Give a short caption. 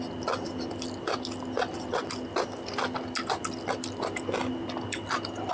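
Close-miked eating sounds of a man chewing mouthfuls of rice and curry taken by hand: wet chewing with a quick run of sharp mouth clicks and smacks, over a steady background hum.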